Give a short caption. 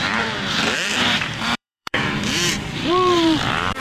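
Dirt bike engines revving in short bursts, each rising and falling in pitch.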